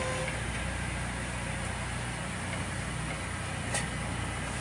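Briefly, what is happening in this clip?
Steady engine and machinery drone with scattered knocks and clanks.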